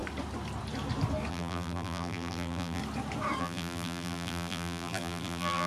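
Oil crackling and sizzling around a whole sole frying in a wok, with a low hum that stops about three and a half seconds in. A few short animal calls sound in the background.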